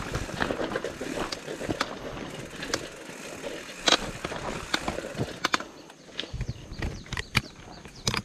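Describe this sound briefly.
Mountain bike rattling and clicking over a rough, rocky trail.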